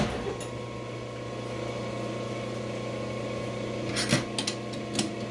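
Metal lathe being shut off after parting off a steel shaft: a knock about a third of half a second in, then a low steady hum, and a few light metallic clicks and taps between about three and a half and five seconds in as the parted work is handled.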